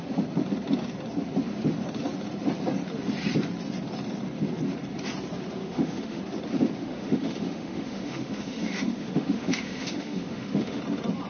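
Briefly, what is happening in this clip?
Passenger train running along the track, heard from inside the carriage: a steady low rumble with irregular clacks of the wheels over the rail joints.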